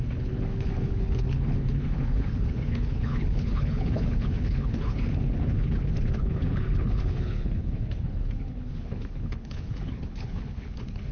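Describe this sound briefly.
Cabin sound of a Cadillac Escalade SUV driving on a rough, wet road: steady low engine and tyre rumble with occasional knocks over the bumps.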